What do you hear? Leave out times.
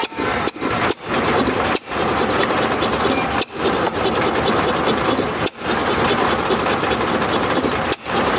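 Belt-driven antique circular saw ripping slabs of wood.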